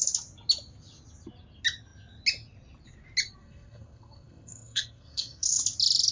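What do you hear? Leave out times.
Blue nuthatch calling: several loud, high-pitched trilled bursts.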